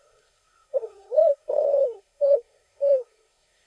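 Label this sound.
dove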